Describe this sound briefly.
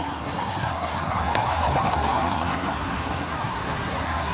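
Road traffic on a cobblestone street.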